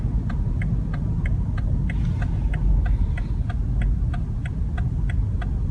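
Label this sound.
turn signal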